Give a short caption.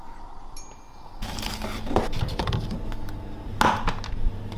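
Kitchen containers (a salt shaker, a spray bottle and a bag of protein powder) being taken from a cupboard and set down one by one on a glass chopping board: a handful of short clinks and knocks, with rustling in between.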